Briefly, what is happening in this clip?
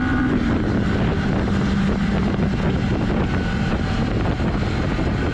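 1982 Yamaha XS400 Maxim's air-cooled parallel-twin engine pulling hard under acceleration.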